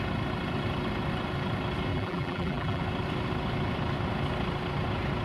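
DAF XF tipper truck's diesel engine idling steadily while tipping grain, mixed with the steady running of the grain conveyor, a constant drone with a steady hum over it.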